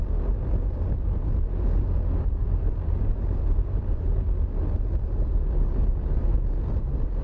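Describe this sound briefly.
Car engine running with steady road noise, heard from inside the cabin while driving on a wet road.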